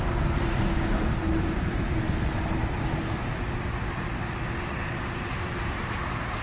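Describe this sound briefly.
Freeway traffic noise: a steady low rumble and rush of vehicles, with a steady hum underneath.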